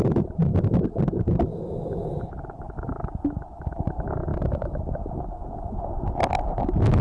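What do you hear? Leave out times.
Muffled underwater rumble and sloshing from a submerged camera's microphone as the camera is moved through the water along a boat hull, with scattered clicks and knocks against the housing.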